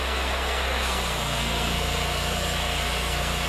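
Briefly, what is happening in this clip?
Wood-Mizer LT40 band sawmill making a cut through a white pine log.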